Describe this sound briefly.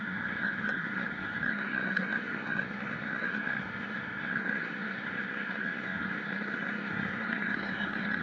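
BMW R1150GS boxer-twin engine running loud under way, its whine slowly rising in pitch as the bike gathers speed.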